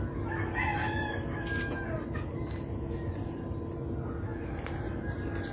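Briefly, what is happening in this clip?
A rooster crowing several times, faint against a steady low hum.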